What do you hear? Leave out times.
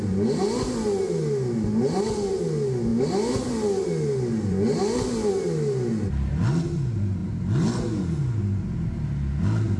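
Ferrari 488 Pista's twin-turbo V8 running through an IPE titanium catback exhaust, with the stock catalytic converters kept.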